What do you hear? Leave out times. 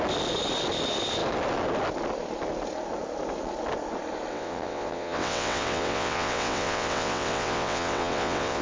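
Loud, steady wind rush and road noise from a moving vehicle, with a thin high whistle that comes and goes.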